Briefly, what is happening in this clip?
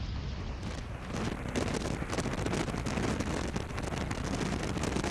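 Wind buffeting a motorcycle-mounted camera microphone over the motorcycle's engine and road noise at speed.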